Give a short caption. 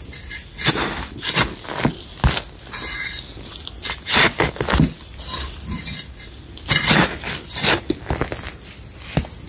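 Hands pulling termite mushrooms out of the forest floor, with scattered snaps and crackles of stems, soil and leaf litter. Insects chirp faintly now and then.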